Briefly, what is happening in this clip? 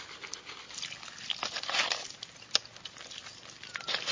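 Live crabs being washed and handled by hand: scattered clicks and crackling of shells and legs.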